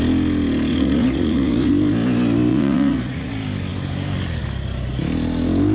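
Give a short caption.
Sherco off-road motorcycle engine heard from onboard while riding, its pitch climbing and dropping again and again as the throttle is opened and closed.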